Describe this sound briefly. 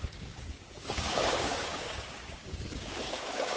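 Small waves washing up on a pebbly sand beach and running back.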